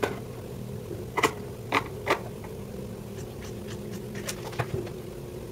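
Scissors snipping through fabric: a few sharp snips between about a second and a half and two and a half seconds in, then fainter ones, over a faint steady hum.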